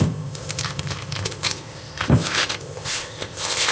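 Crinkly rustling of hands handling things on a kitchen counter, with two sharp knocks, the louder a little over two seconds in, over a steady low hum.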